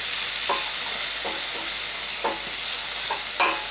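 Diced courgettes and peas sizzling steadily in olive oil in a metal pan over medium heat, while a wooden spatula stirs them. The spatula scrapes and knocks against the pan about six times, the loudest stroke a little over three and a half seconds in.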